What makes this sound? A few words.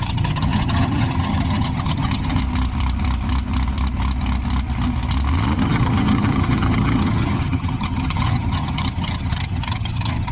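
truck engine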